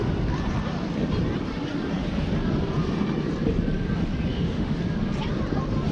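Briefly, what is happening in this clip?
Busy indoor ice rink heard from a body-worn camera while skating: a steady low rumble of air and clothing moving against the microphone, under the indistinct voices of the crowd of skaters.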